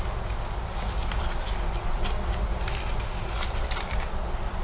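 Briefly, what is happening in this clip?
Foil-lined cardboard pot, scorched on the inside, being pulled apart and unfolded by hand: crinkling and crackling of foil and paper.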